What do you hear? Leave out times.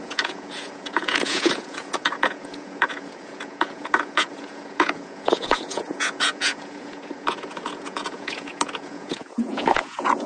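Household objects being handled while tidying a room.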